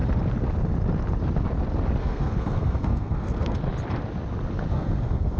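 Steady wind buffeting an action camera's microphone, over the rumble of a mountain bike rolling along a dirt trail, with a few light clicks and knocks from the bike.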